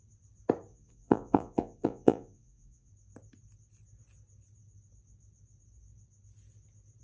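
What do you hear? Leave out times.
Clear slime with makeup mixed in being squeezed and kneaded by hand. It gives clusters of sharp wet pops and clicks.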